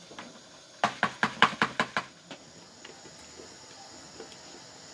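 A quick run of about eight sharp knocks lasting just over a second, then a few faint clicks.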